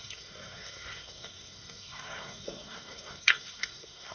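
Bare hand mixing biryani rice with gravy on a plate: faint soft squishing and rustling of the rice, with one sharp click about three and a half seconds in and a few small ticks after it.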